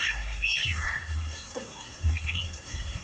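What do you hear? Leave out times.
Mynas chirping and chattering faintly.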